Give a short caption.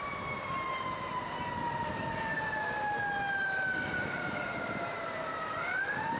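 Fire engine sirens wailing and overlapping one another.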